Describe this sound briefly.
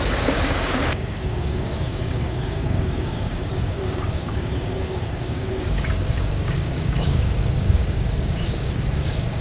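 A steady, high-pitched trilling from insects.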